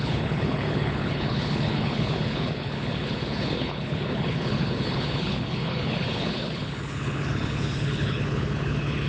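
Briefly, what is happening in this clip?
HondaJet light business jet's twin turbofan engines running at taxi power: a steady jet whine over a low hum.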